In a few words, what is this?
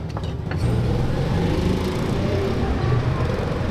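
street noise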